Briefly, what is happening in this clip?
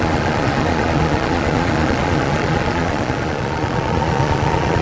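Engine-driven mobile rice mill running steadily: the engine and the turning huller and polisher drone evenly while milled grain runs through the machine.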